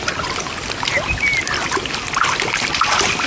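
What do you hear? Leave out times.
Pond water sloshing, splashing and trickling as a man wades and works a bamboo-framed hand net through the shallows.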